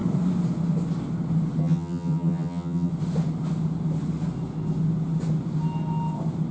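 Inside a moving Alstom Citadis low-floor tram: a steady low hum from the tram's drive over a rumble of the running gear as it rolls slowly along.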